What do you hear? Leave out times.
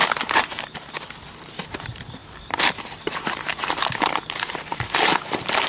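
Paper sugar bag crinkling and rustling as it is handled, in irregular bouts.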